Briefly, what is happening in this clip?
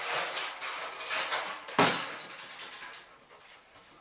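A dog moving about a workshop.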